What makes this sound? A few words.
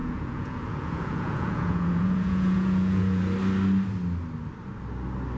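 motor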